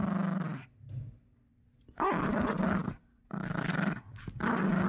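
Yorkshire terrier growling as it bites and tugs at a plush squeaky toy in a tug-of-war, in four bouts with short breaks between.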